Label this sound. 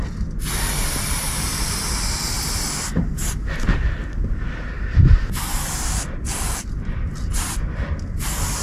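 spray can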